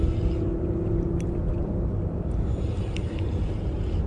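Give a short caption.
Steady low rumble of wind on the microphone, with scattered light clicks and ticks from the spinning reel and line as a hooked fish is played.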